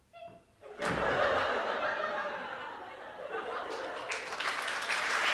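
A brief vocal cry, then a thump about half a second in, followed by a theatre audience laughing, the laughter swelling again near the end.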